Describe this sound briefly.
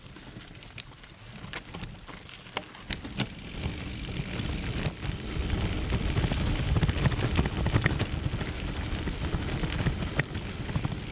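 Mountain bike riding a dirt and gravel forest trail: knobby tyres rumbling and crunching over the ground, with the chain and frame rattling and clicking.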